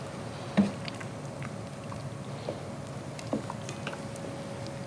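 A spoon working in a steel cooking pot, with a few light knocks against the pot, the sharpest about a second in. A faint steady hum underneath.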